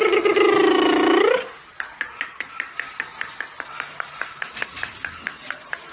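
A corgi puppy's drawn-out howl, about two seconds long, sagging slightly in pitch and then rising just before it stops. After it comes a quieter run of light, even clicks, about four a second.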